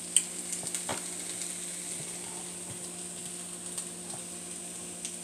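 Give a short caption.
Shrimp, broccoli and cauliflower sizzling faintly in a non-stick wok as a silicone spatula stirs and tosses them, with a few light taps of the spatula on the pan.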